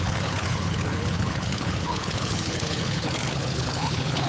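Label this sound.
lawn mower engines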